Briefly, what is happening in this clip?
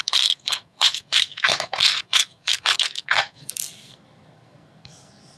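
Tweezers and small metal parts of a Toyan V8 model engine kit clicking and tapping as they are picked up and fitted, in quick runs of sharp clicks separated by pauses.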